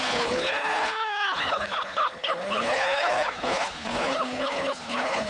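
Two-stroke engine of a converted Can-Am Maverick X3 side-by-side revving hard, its pitch rising and falling again and again as the throttle is worked, then winding down in one long falling note near the end.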